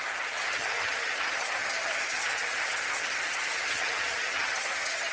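A large audience applauding, steady dense clapping throughout.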